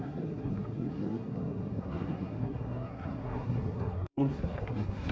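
Wind buffeting the camera microphone with a fluttering low rumble, with faint voices of people in the background. The sound drops out for an instant about four seconds in.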